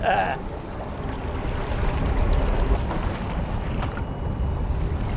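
Wind rumbling on the microphone over choppy open sea, with waves washing and lapping: a steady low, noisy rumble.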